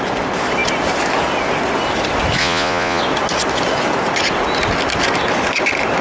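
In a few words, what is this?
cigarette lighter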